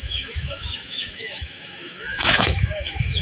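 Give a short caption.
Steady high-pitched drone of insects, crickets among them, with faint scattered chirps.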